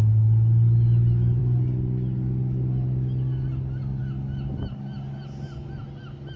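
Engine of a replica pirate-ship tour boat droning as it motors out of the harbour, rising slightly in pitch and fading as the boat moves away. From about two and a half seconds in, a gull calls in a fast repeated series of short cries.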